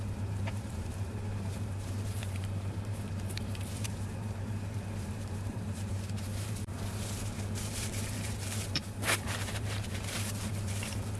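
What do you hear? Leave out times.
Rustling and crinkling of loose plastic food-prep gloves and light handling sounds as a tube of spread is squeezed onto bread strips.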